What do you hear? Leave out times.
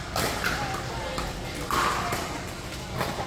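Pickleball paddles striking a plastic ball in a rally.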